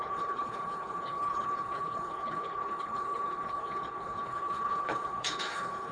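Extraction fan of a smokeless electric table grill running with a steady whine. Two short clinks come about four and a half seconds in.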